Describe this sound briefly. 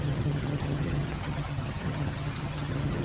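Steady rain falling on foliage, with thunder rumbling low underneath.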